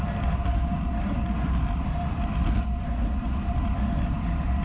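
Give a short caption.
Road bike rolling fast on asphalt, heard on a handlebar-mounted action camera: heavy wind buffeting and tyre rumble from the Roval Rapide CLX50 wheels, with a thin steady whine running under it and a few light ticks from road bumps.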